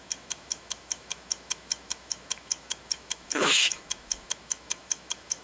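A clock ticking quickly and evenly, about five ticks a second. A little past halfway there is one short, loud sneeze-like burst of breath from a person.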